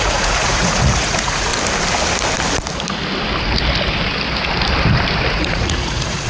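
Steady rain falling on open water and on a kayak, with wind rumbling on the microphone. Scattered sharp ticks run through it, and there is one loud tap just under two and a half seconds in.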